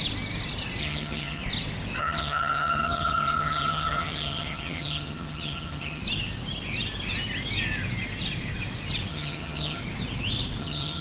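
Outdoor birdsong: many small birds chirping and twittering. About two seconds in, a longer call holds one steady note for two to three seconds.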